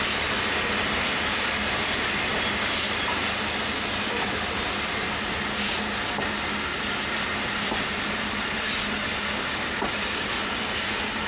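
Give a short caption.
A train of passenger coaches rolls slowly past.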